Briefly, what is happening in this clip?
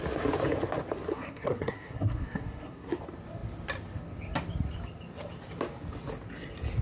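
Handling noise from unpacking a cardboard power-tool box: rustling of cardboard and packaging, broken by scattered sharp knocks and clicks as the box is opened and a jigsaw is lifted out by its cord.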